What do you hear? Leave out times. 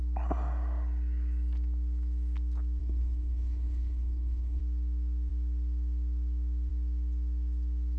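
Steady electrical mains hum with a low buzz and a few fixed higher tones on top, picked up by the recording microphone.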